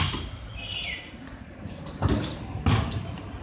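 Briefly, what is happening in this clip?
Basketball bouncing on a paved court.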